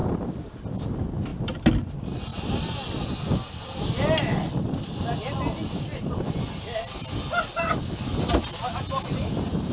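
Outboard boat motors running under wash and wind noise, with a steady high whine coming in about two seconds in and short excited shouts from the crew.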